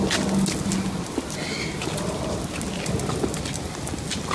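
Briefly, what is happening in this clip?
Irregular sharp clicks and taps of footsteps and small wheels rolling over a concrete sidewalk.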